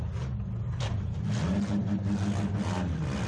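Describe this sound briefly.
Demolition derby car's engine heard from inside the stripped cab, revving up and down again and again, with repeated knocks and metal clatter as the car hits and scrapes other cars.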